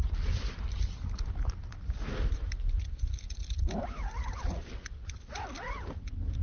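Wind rumbling on the microphone with scattered light clicks. Two short, arching animal calls come about three and a half and five and a half seconds in.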